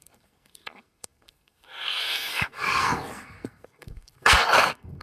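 Beatboxer making vocal effects into a handheld microphone: a long breathy whoosh that slides down in pitch, then a short, loud burst about four seconds in.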